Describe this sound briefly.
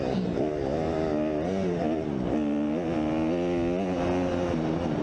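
Honda motocross bike engine revving hard and easing off again and again as it is ridden around a dirt track, its pitch climbing and dropping many times with gear changes, jumps and corners.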